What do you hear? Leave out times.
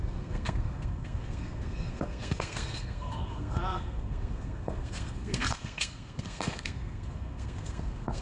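Cricket nets: repeated sharp cracks of bats striking cricket balls, more than a dozen, irregularly spaced, with faint voices in the background.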